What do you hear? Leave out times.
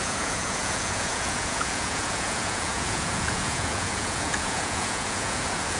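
A steady rushing hiss of background noise.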